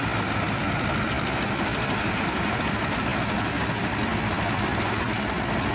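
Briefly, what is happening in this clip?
Powertrac Euro 50 tractor's diesel engine running steadily under load, driving a PTO-powered Jagatjit straw reaper whose cutting and threshing machinery runs with it. The engine keeps a steady low drone throughout.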